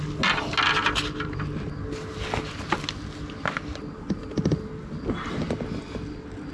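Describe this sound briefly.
Handling noises while landing and unhooking a fish on a rocky riverbank: scattered clicks and knocks of landing-net frame, rod and gear against stone, over a steady low hum.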